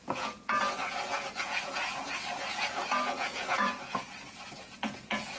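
Wooden spoon stirring flour into melted butter in a nonstick pot, making a roux: the spoon scrapes over the bottom and knocks against the pot several times.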